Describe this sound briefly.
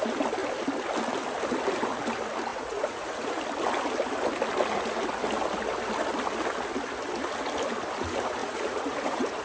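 Creek water running steadily, an even rushing hiss with no breaks.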